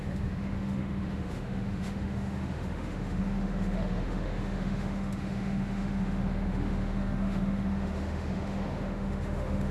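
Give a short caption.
Boat engine running steadily, an even low drone that holds throughout.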